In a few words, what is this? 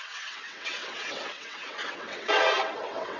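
train horn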